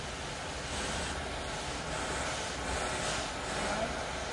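Oxy-acetylene cutting torch on a motorized track carriage, burning through thick steel plate with a steady rushing hiss that grows a little louder about a second in.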